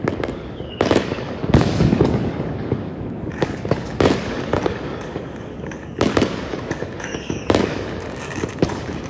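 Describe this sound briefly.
Fireworks display.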